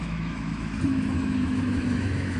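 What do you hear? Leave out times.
A motor vehicle going by.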